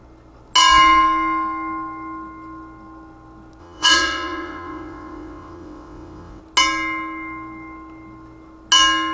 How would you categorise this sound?
Sound effects > Objects / House appliances